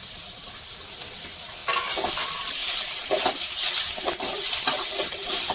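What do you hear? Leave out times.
Grated coconut and vegetables frying in a pan and being stirred with a metal slotted spoon.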